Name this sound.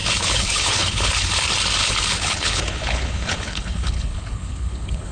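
aluminium foil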